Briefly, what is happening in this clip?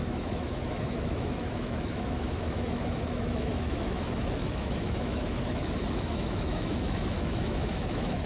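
LMS Royal Scot class 4-6-0 steam locomotive No. 46115 Scots Guardsman running slowly in with its train of coaches, its wheels and running gear growing steadily louder as it approaches.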